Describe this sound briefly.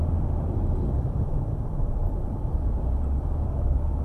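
Steady low rumble of a car's engine and tyres heard from inside the cabin while driving along a road.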